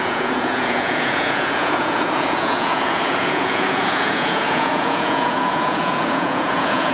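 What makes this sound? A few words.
aircraft engine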